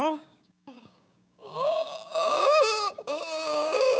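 A woman's long, wavering wail, its pitch rising and falling, starting about one and a half seconds in after a brief pause.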